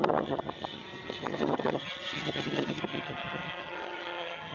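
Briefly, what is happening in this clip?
ASP .25 two-stroke nitro glow engine on an RC plane flying overhead, a propeller buzz whose pitch shifts as the plane manoeuvres, with gusts of wind buffeting the microphone.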